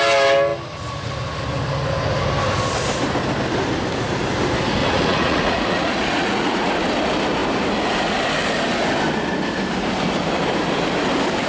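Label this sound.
freight train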